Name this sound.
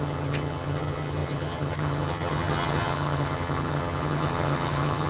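blue tit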